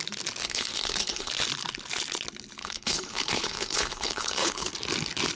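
Foil wrapper of a trading card pack being crinkled and torn open by hand: a dense crackling with sharp snaps scattered through it.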